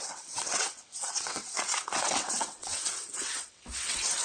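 Cardboard packaging handled and opened: the box flap and its contents rustle and scrape in irregular bursts. Near the end the box gives a soft bump as it is stood on the table.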